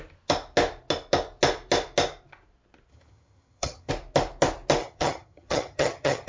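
Quick light hammer taps driving the trigger pin into a tight Kranzle M2000 trigger-gun housing: a run of about seven taps, a pause of over a second, then a run of about a dozen more, roughly four a second.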